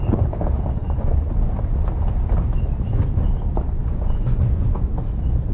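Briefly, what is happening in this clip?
Truck towing an enclosed trailer rolling slowly over a gravel and dirt track: a steady low rumble with tyres crunching gravel and frequent small knocks and rattles.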